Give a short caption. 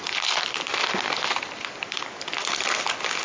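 Gift wrapping paper being torn and crinkled by hand as a present is unwrapped, in irregular rustling bursts.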